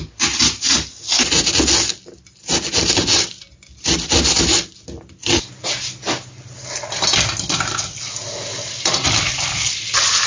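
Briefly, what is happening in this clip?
Knife chopping an onion on a plastic cutting board.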